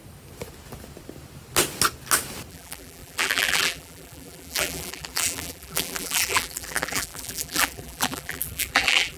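Plastic slime container being opened, with two sharp clicks about one and a half seconds in, then the thin plastic tub crinkling and glitter slime crackling and pulling as fingers scoop it out.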